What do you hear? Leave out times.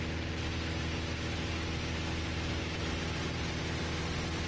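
Piper PA28-161 Warrior's four-cylinder Lycoming O-320 engine and propeller running steadily in cruise flight, heard inside the cabin, with an even drone that does not change.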